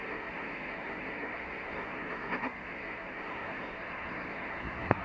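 Midland 79-893 CB radio receiving on channel 38 lower sideband: a steady static hiss from its speaker. There is a short crackle about two and a half seconds in, then a sharp click about five seconds in, followed by a few low knocks.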